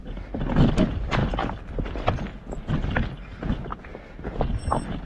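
Irregular crunching and knocking on loose, rocky alpine ground: a rapid, uneven run of short clicks and knocks over a low steady rumble.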